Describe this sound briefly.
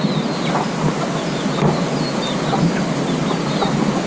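Rural outdoor ambience: chickens clucking now and then, with many small chirps high up and a faint, steady high whine over a constant hiss.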